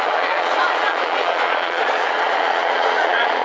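Steady outdoor background noise with faint, indistinct voices in it.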